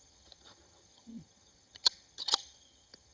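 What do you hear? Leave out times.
Metallic clicks and clacks of a .30-06 rifle's action being worked by hand: one sharp click, a quick double clack.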